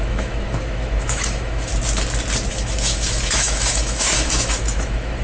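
Foil wrapper of a baseball card pack crinkling and tearing as it is ripped open by hand: a run of crackles, loudest about four seconds in. A steady low hum runs underneath.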